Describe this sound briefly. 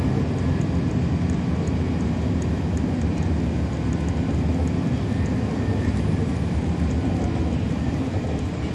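Cummins ISL9 diesel engine of a 2011 NABI 416.15 (40-SFW) transit bus heard from on board, running under changing throttle, with the engine note shifting in pitch and level as the bus drives. It is driven through a ZF Ecolife six-speed automatic transmission.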